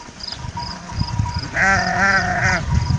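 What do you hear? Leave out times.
Two bleats from a mixed flock of sheep and goats.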